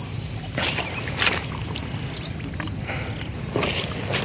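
A steady high insect trill runs throughout, with a few soft rustles and clicks from a fish and fishing line being handled, the most distinct about one and a half seconds in.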